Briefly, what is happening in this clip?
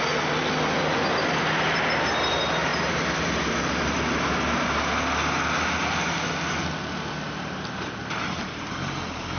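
Diesel engines of loaded goods lorries working round a hairpin bend, the engine note shifting up and down in pitch.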